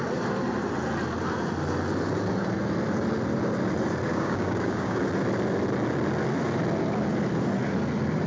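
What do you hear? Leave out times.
Several BriSCA F1 stock car V8 engines racing round a short oval, loud and continuous, their pitch rising and falling as the cars accelerate down the straights and lift for the bends.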